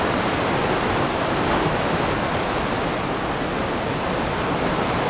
石城里, Toucheng Township - Sound of the waves
Sound of the waves, On the coast
Zoom H6 MS mic + Rode NT4